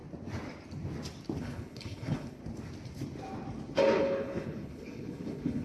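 A horse's hoofbeats cantering on the sand footing of an indoor riding arena. A sudden loud, ringing cry cuts in about four seconds in and fades over about a second.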